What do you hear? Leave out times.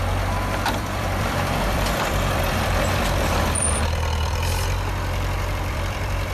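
Heavy diesel earthmoving machinery running steadily with a deep, constant hum.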